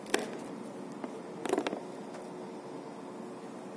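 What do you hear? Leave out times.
Steady room hum with a few scattered light clicks and knocks.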